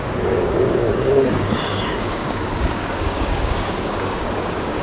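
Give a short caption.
Kern River water rushing steadily over the rocks.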